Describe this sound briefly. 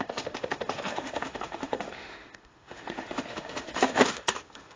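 Cardboard and paper packaging of a Sphero box being handled and pulled apart: scraping and rustling in two longer stretches, with sharp knocks and clicks in between.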